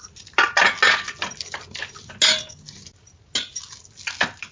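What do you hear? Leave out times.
A steel mixer-grinder jar and a stainless steel bowl knocking and scraping together as coarsely ground bean paste is scooped out by hand: irregular clinks, knocks and scrapes of metal on metal, with bangles jingling on the wrist.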